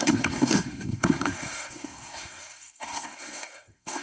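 A hard plastic box being handled: several sharp clicks and knocks of plastic in the first second or so, the loudest a knock about a second in, then faint rustling.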